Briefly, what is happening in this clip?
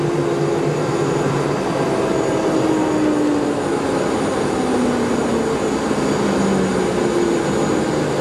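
Aérospatiale Gazelle helicopter's Astazou turboshaft and rotor running down on the ground after landing. A steady whine sinks slowly in pitch.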